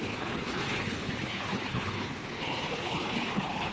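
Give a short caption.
Container freight train rolling past behind an electric locomotive: a steady rumble and clatter of wagon wheels on the track.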